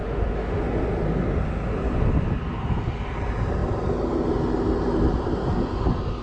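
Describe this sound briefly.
A steady low engine drone with a held hum running under it.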